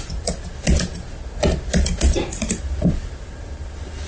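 Typing on a computer keyboard: a run of irregular key clicks, thinning out after about three seconds.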